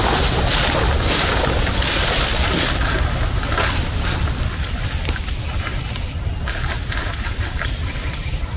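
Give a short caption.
Hammock tree strap and quick-connect buckle handled and pulled tighter.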